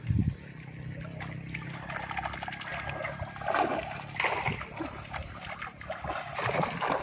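Pond water splashing and trickling as a net is hauled through the shallows, in several irregular bursts. A low hum stops under half a second in.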